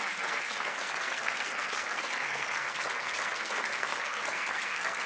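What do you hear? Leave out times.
Concert audience applauding.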